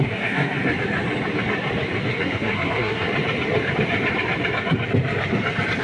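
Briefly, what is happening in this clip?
Passenger train running at speed, heard from an open coach doorway: a steady rush of wheel and wind noise with irregular low clatter of the wheels over the rails, while another train's coaches pass close alongside.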